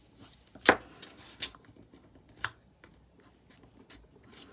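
Square sheets of patterned craft paper being folded and creased by hand: a few sharp paper clicks and rustles, the loudest about a second in.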